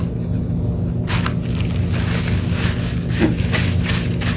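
Paper burger wrapper being crumpled and scrunched in the hands: a run of quick crinkling rustles starting about one and a half seconds in.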